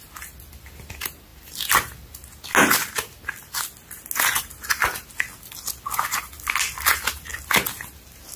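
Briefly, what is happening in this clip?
Clay slime squeezed and pulled by hand out of a thin plastic tray: the plastic crinkles and the slime gives sharp sticky crackles.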